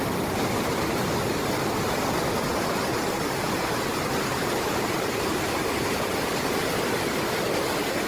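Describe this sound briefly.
Waterfall.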